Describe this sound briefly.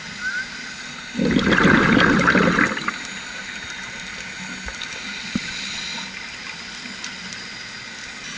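Scuba diver's exhaled bubbles bursting from a regulator underwater.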